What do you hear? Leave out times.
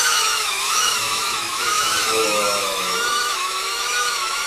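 Shendrones Squirt HD FPV quadcopter flying close by, its propellers giving a loud, high, multi-tone whine that wavers up and down in pitch as the throttle changes.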